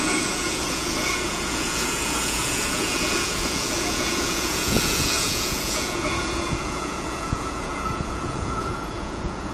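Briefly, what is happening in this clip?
The tail of a passenger train of 25T coaches rolls past and away along the rails.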